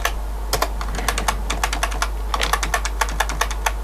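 Computer keyboard typing: about twenty irregular keystroke clicks, quickening in a short run about two and a half seconds in, over a low steady hum.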